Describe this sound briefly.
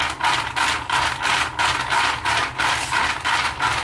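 Ball mill running.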